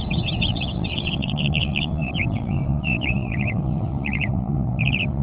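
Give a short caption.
Many small birds chirping and chattering at once, in fast runs of short high notes that go on almost without a break, over a steady low rumble.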